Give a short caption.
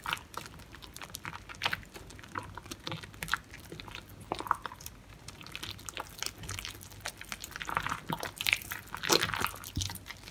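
Hands squeezing and kneading soaked, mushy recycled soap in a glass bowl. The foamy mush gives irregular wet squishing and crackling.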